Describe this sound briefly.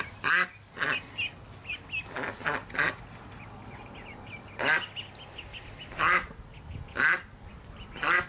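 A group of ducklings peeping rapidly and continuously.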